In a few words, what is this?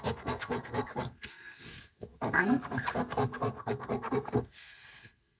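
scratch card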